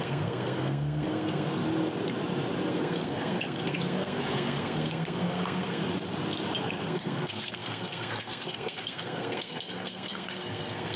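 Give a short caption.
Steady hissing and splashing at a street-food cooking stall, with scattered clinks of cookware and utensils over a low steady hum.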